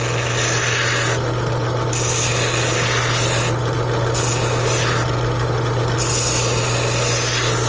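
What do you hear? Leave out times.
Spinning sanding drum with a steady motor hum, while a sycamore lure blank is pressed against the sleeve. The sanding hiss comes and goes in short repeated passes as the blank is turned.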